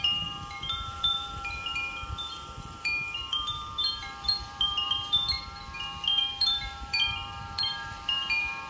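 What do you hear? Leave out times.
Wind chimes ringing in the breeze: several long overlapping tones keep sounding while lighter, higher notes are struck irregularly throughout. A low, uneven rumble of wind on the microphone lies beneath.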